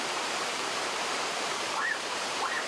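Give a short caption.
Steady rush of a small waterfall and stream.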